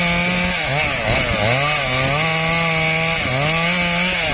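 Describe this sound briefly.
Two-stroke chainsaw running at full throttle while cutting through a felled teak log.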